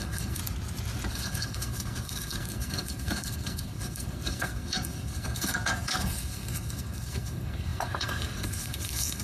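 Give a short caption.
Scattered light clicks and knocks of hand work on a rear brake caliper as its upper mount bolt is taken out and the caliper is freed.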